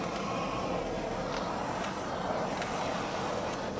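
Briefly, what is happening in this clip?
A handheld gas blowtorch running with a steady rushing roar over cubed steak and onions sizzling on a steel flat-top griddle, with scattered sharp clicks.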